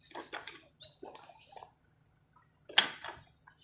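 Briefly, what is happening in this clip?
An oil palm harvesting sickle (egrek) on a long pole works at the palm's fronds: scattered rustling and clicking.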